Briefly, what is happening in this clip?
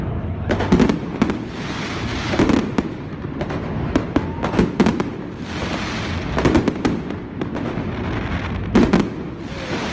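Fireworks exploding overhead: a dense, continuous run of bangs and crackling bursts.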